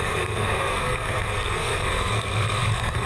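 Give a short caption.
Race car engine running steadily at speed around a paved oval, heard from inside the car, with a low, even drone and road and wind noise.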